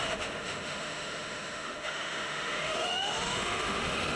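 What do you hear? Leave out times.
Traxxas E-Maxx RC monster truck's electric motor and gears whining as it drives.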